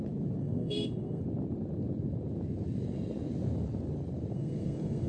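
A short vehicle horn beep about a second in, over a steady low rumble of a vehicle on the move.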